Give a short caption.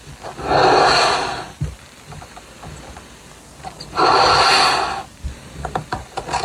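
A latex balloon being blown up by mouth.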